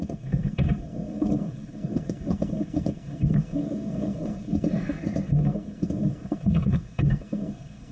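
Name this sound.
keyboard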